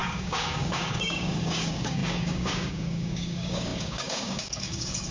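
Lever-arm hand shear cutting thin sheet steel, with short metallic clanks and rattles of the sheet. Under it runs a steady low engine-like hum that fades out about three and a half seconds in.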